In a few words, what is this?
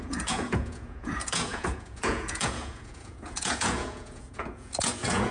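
ratchet wrench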